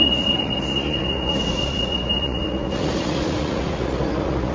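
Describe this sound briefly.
Alstom NS-16 rubber-tyred metro train running, heard from inside the car: a steady drone of running gear and motors with low humming tones.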